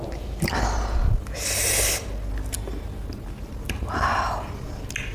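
Close-miked mouth sounds of eating sour citrus: wet smacks and clicks around half a second in, then a sharp hissing breath drawn in through the teeth about one and a half seconds in, and a breathy exhale about three and a half seconds in.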